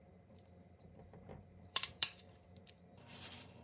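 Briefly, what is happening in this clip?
Kitchen preparation sounds: liquid being poured and dripping among glass and dishware.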